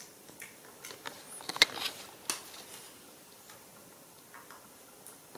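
Scattered light clicks and taps in a quiet room, with one sharp click a little after one and a half seconds in and a softer one about a second later.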